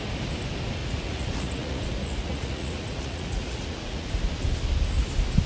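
Wind buffeting the microphone: a low, uneven rumble that swells and gusts harder toward the end, with faint, short high chirps over it.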